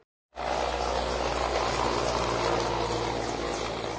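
Steady, loud rotor and engine noise of an Indian Air Force Mi-17V5 helicopter passing low overhead. It starts abruptly about half a second in.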